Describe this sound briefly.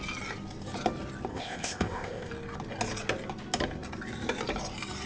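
A metal spoon stirs a thick milk-and-jaggery mixture in a stainless-steel pressure cooker, scraping and clinking against the pot's sides at irregular intervals.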